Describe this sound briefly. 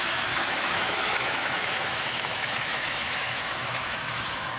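Model train running on a layout, heard as a steady hissing rush with no clear tones.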